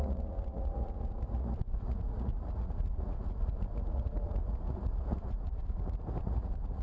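BMW E46 M3's straight-six engine heard from inside the cabin at track speed, mixed with tyre noise on the wet track. The engine note is steady for the first couple of seconds, breaks briefly about two seconds in, then gives way to a rougher, denser rumble.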